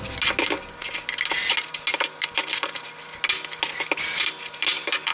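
Irregular light metallic clicks and clinks as a cordless drill's hex bit and an aluminium resin vat frame are handled and knocked together, over a faint steady hum.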